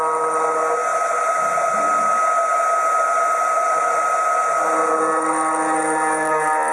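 CNC gantry router's high-speed spindle whining steadily while a V-shaped cutter engraves lettering into hard black granite, with a hiss from the cutting. A second set of tones comes and goes over the whine.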